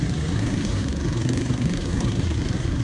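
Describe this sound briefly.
Quad (ATV) engine running at low speed and light throttle while the quad is driven through mud and up a dirt track.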